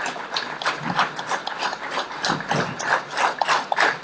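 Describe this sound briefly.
Audience applauding: many people clapping, individual claps standing out rather than merging into a dense roar.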